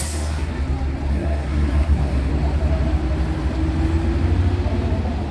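Mercedes-Benz coach's diesel engine pulling away from standstill: a short sharp hiss of released air at the start, then a steady low engine rumble whose note rises slowly as the bus gathers speed.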